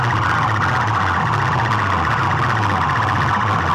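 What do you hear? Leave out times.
Very loud, distorted output from truck-mounted stacks of horn loudspeakers in a DJ sound-box competition: a harsh siren-like wail over repeated falling bass sweeps.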